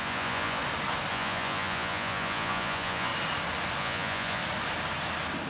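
Steady distant city traffic ambience, an even wash of noise with a low rumble beneath it, that cuts off near the end.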